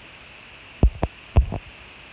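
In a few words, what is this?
thumps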